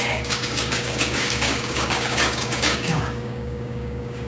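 Gift wrapping paper crinkling and rustling as the present is handled, dying away about three seconds in, over a steady low hum.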